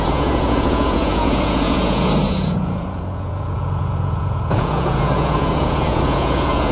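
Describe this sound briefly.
Wood-Mizer LT15 portable band sawmill running and sawing through a stack of pine boards, with a steady engine hum under the band blade.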